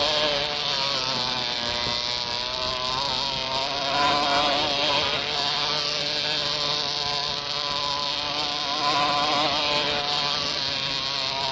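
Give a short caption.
Nitro RC monster truck's small two-stroke glow engine with a tuned pipe, running at high revs as it is driven, its buzzing pitch wavering up and down with the throttle.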